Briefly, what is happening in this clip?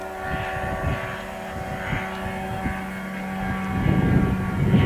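Kolb ultralight airplane's engine and propeller running steadily as it flies low past.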